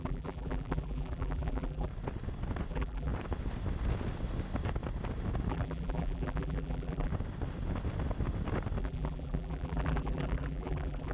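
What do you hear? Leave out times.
Steady, heavy wind rush on the camera microphone of a Honda CB500X motorcycle cruising at freeway speed, with the bike's running and tyre noise mixed into it.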